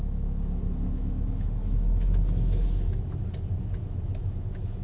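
Car being driven, heard from inside the cabin: a steady low engine and road rumble with a few faint ticks.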